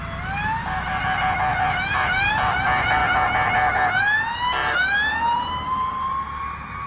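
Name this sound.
siren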